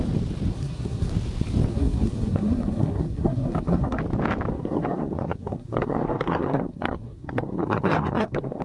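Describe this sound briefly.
Wind buffeting the microphone of a camera on a moving bicycle, a steady low rumble broken by many small rattling knocks from the ride over the path.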